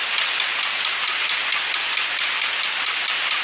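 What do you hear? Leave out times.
Mechanical wind-up kitchen timer with a plastic case, its clockwork ticking faintly in a steady, rapid, even rhythm as it counts down.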